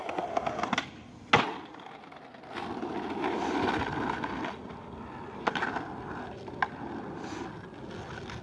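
Skateboard wheels rolling over rough asphalt and concrete with a steady grinding rumble that swells a few seconds in. A single loud, sharp clack of the board hitting the ground comes about one and a half seconds in, with lighter clicks later on.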